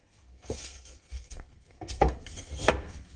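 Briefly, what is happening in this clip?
Cleaver chopping cabbage on a wooden chopping board.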